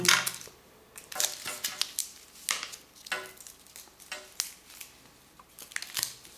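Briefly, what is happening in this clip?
Clear plastic wrapping crinkling and rustling in irregular bursts as a phone charger and its cable are unpacked.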